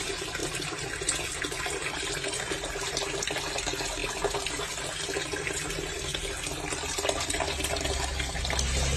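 Water running steadily from a tap and splashing into a tub of soapy water, with a few small splashes where a cat's paws break the stream.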